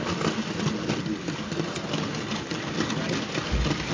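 Model steam locomotive and its goods wagons running past on the track: the motor's hum with a steady clatter of wheels over rail joints and points, and a brief low bump near the end.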